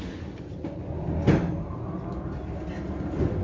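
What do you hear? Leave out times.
Heritage tram running slowly with a steady low rumble, and two sharp clacks of its wheels on the track.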